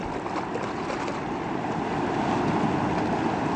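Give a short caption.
Small sea waves washing against the rocks of a shoreline.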